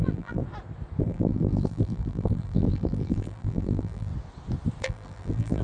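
Wind buffeting the microphone in gusts, with dry tall grass rustling.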